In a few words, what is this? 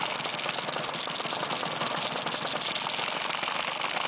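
scooter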